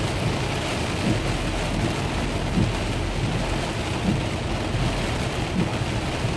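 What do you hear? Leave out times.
Heavy rain pelting a car's windshield and body, heard from inside the moving car, with a steady low road-and-engine rumble underneath.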